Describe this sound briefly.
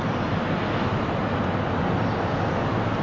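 Jet engines of airliners taxiing, a steady rush of engine noise.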